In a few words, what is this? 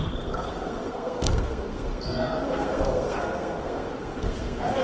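whistle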